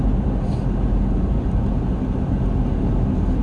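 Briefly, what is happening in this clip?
Semi truck's diesel engine and road noise heard from inside the cab while cruising at steady speed: a continuous, even low drone.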